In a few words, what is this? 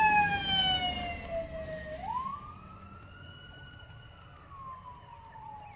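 siren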